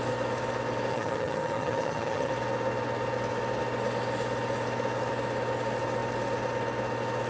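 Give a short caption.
8mm film projector running: a steady mechanical whir with a constant hum and a thin steady tone.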